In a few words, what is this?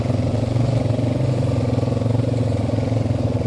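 ATV engine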